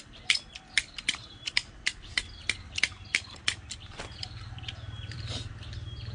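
Sharp clicking taps, about two or three a second, of a knife chopping the tail tips off grilled apple snail shells so the meat can be pulled out. A low steady hum comes up about four seconds in.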